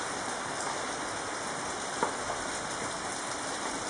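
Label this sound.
rain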